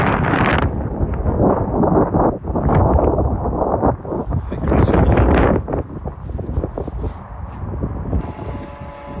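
Wind gusting on the phone's microphone, a loud rumbling buffet that rises and falls. Near the end it gives way to a steady hum with several even tones from inside the vehicle.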